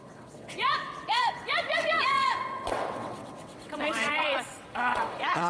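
Curlers shouting high, drawn-out sweeping calls to each other as their brooms scrub the ice. There is one sharp knock about halfway through.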